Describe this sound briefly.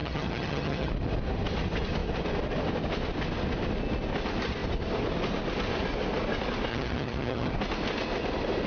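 Freight train cars rolling steadily past, with the clickety-clack of steel wheels over the rail joints.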